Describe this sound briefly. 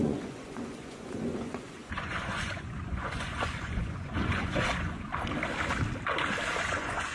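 Running water of a rocky creek, with bare feet stepping and rustling over dry leaves and pebbles.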